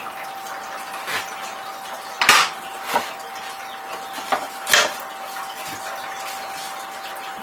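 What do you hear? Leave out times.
A few separate knocks and clanks of a clamp and a plywood sheet being handled on a table saw's cast top.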